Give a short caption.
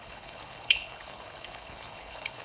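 Flour-thickened sauce simmering in a skillet: a faint, steady bubbling with scattered small pops.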